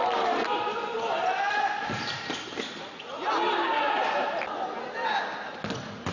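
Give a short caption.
Futsal match in an indoor sports hall.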